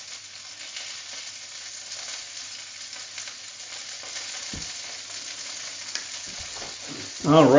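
Sausages sizzling in a frying pan on a gas burner: a steady hiss of frying fat. There is a dull knock about five seconds in, and a short, louder voice sound near the end.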